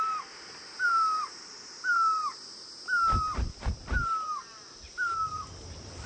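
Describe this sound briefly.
Crow cawing.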